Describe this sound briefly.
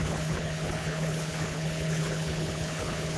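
Motorboat engine running at a steady pitch, with wind on the microphone.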